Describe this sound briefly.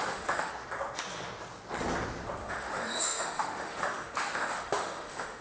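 Table tennis balls clicking off paddles and tables, rallies at this table and at a neighbouring one, with a few short high squeaks scattered through.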